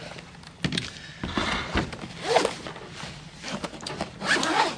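Handling noise from a black zippered hard case being lifted out of its cardboard box and set down on a glass counter, with a few knocks and thuds, then the rasp of its zipper being pulled open near the end.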